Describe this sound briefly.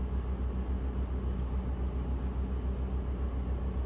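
Inside a city transit bus.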